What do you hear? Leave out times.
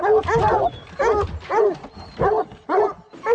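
Hunting hounds barking rapidly and excitedly, quick runs of barks broken by short pauses.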